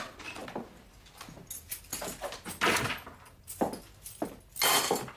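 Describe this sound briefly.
Door, footsteps and rustling as someone comes into a quiet room: a run of small clicks and knocks.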